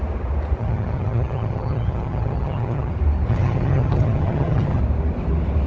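Low rumble that wavers unevenly in level, typical of wind buffeting the microphone outdoors, with a faint even hiss above it.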